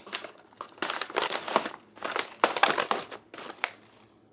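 A foil Mylar bag crinkling in a run of irregular bursts as hands pull it open and lift it. The crinkling stops about four seconds in.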